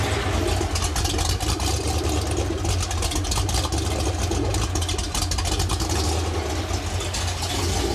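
Freshly rebuilt Ford 302 small-block V8 idling steadily on a run stand, exhausting through a single muffler. The idle carries a slight surge that the owner cannot tune out of the Holley 600 carburetor and suspects is a faulty metering block.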